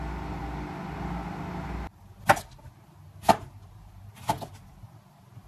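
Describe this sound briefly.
A Sharp microwave oven running with a steady hum.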